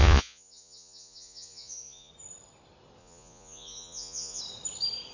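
A loud rushing rumble cuts off abruptly about half a second in. Small birds then chirp and trill in quick repeated high notes, growing busier toward the end.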